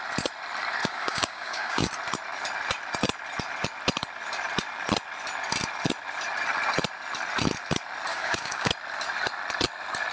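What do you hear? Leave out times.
Automatic band-saw blade sharpening machine running: its abrasive wheel grinds steadily against the teeth of a wide sawmill band-saw blade, over a string of repeated clicks from the feed mechanism as it advances the blade tooth by tooth.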